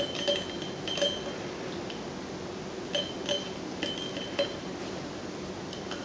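A plastic toothbrush clinking and rattling against a ceramic mug as a puppy chews and tugs at it. It makes a series of light clinks, each with a brief ringing, in irregular clusters: several near the start, one about a second in, and a run between three and four and a half seconds in.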